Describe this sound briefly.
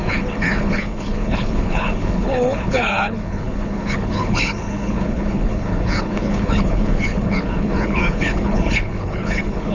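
Steady low drone of a car's engine and tyres at highway speed, heard inside the cabin.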